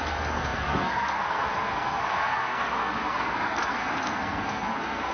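Steady roar of road traffic, with a low hum underneath that stops about half a second in.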